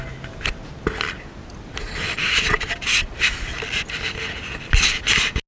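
Handling and rubbing noise on a dog-mounted GoPro camera: irregular scraping and small clicks against the housing, a sharp knock near five seconds in, then the sound cuts off suddenly.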